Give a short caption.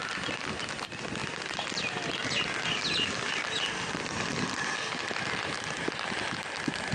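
Rain falling outdoors, with a steady hiss and irregular sharp taps of drops close to the microphone.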